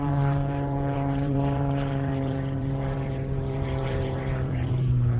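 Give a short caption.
Propeller and piston engine of an MXS-RH aerobatic monoplane running hard through aerobatic manoeuvres. Its steady drone slides lower and back higher several times as the aircraft pitches and turns.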